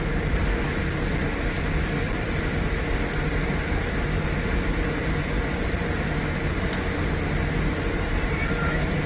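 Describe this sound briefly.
Steady cabin noise of a Boeing 787 taxiing: a low rumble with a steady hum from the idling engines and the cabin air system.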